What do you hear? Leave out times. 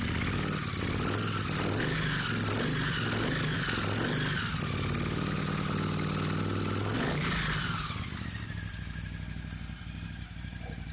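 Freshly rebuilt Honda CX500 V-twin running through shortened Harley exhaust pipes just after starting.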